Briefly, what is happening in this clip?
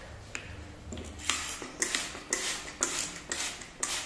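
Trigger spray bottle misting water onto potting soil in a small pot.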